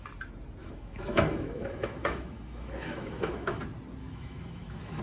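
Steel tool-chest drawers on ball-bearing slides being pulled open and pushed shut, with a sharp knock about a second in and several lighter clicks and sliding noises after it.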